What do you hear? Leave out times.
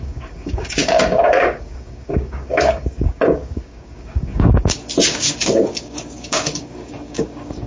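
Beagle whimpering a few times, amid scattered clicks and taps from a plastic food bowl on a tile floor and kibble in a plastic scoop.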